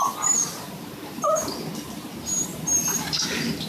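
Rottweiler puppy whining: a short whine at the start and another brief whimper about one and a half seconds in, over faint high chirps.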